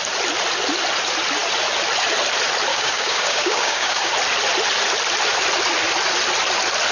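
Mountain river rushing and splashing over boulders: a steady, even roar of white water.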